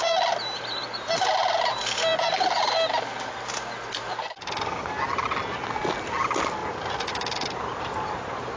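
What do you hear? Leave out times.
Sandhill cranes giving their rolling, rattling bugle calls, several birds overlapping in repeated bouts.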